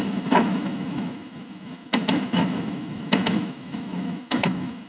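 Computer mouse buttons clicking faintly, several single clicks and quick double clicks spread over a few seconds, over faint room tone.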